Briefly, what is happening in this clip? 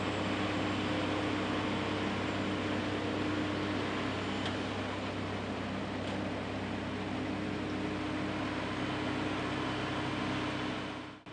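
Liebherr wheel loader's diesel engine running steadily.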